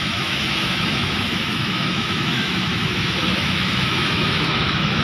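Steady outdoor background noise: an even rumble and hiss with no distinct events.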